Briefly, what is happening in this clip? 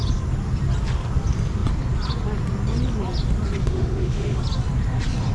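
Outdoor evening ambience.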